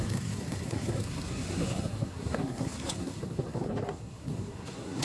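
A motorcycle-and-sidecar tricycle's engine running as it rides along. The sidecar rattles, with a few sharp clicks around the middle and one near the end.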